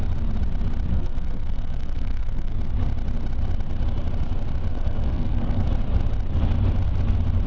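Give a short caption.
Road and engine noise of a moving car.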